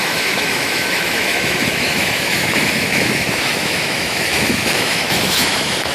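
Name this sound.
wind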